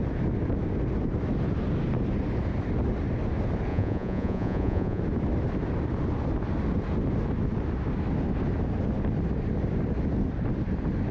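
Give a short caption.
Steady road and wind noise of a car driving along: an even low rumble with no break or change.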